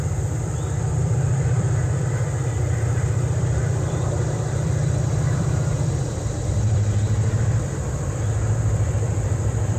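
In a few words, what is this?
diesel locomotive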